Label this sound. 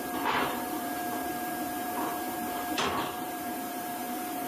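sheet metal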